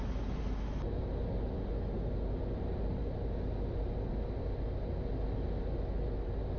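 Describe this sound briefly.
V-22 Osprey tiltrotor running on the ground, a steady turbine rush.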